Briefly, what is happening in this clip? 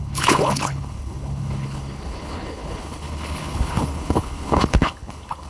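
River water running and trickling, with a low wind rumble on the microphone. Several sudden knocks of handling noise come and go through it as the fish is held at the water's surface.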